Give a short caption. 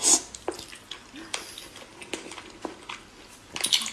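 Mukbang eating sounds of fatty braised pork belly.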